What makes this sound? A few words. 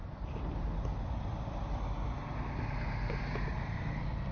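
truck engine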